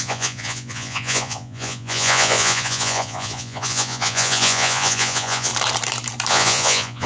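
Clear cellophane wrapping crackling and crinkling as hands pull it off a white plastic brush washer, loud and uneven; it dies down about six and a half seconds in.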